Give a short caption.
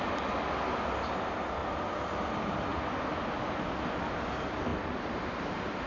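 Class 43 HST power car's diesel engine pulling a High Speed Train out of the station, over the steady rumble of its coaches rolling past.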